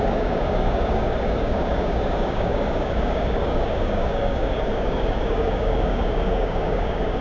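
Steady rumble and rushing noise of a Guangzhou Metro Line 18 train running through its underground tunnel, with a faint high whine that slowly falls in pitch.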